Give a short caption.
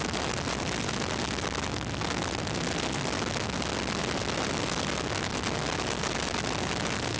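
WACO biplane's engine in flight, a loud steady drone mixed with wind rushing over the microphone.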